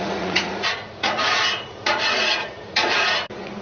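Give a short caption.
A grill brush rasping back and forth over the steel top of a flat-top griddle.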